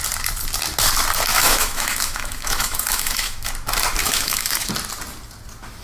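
Foil wrapper of a trading-card pack being torn open and crinkled by hand. The dense crinkling thins out about four and a half seconds in as the cards are slid out.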